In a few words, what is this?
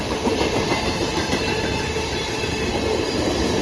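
freight train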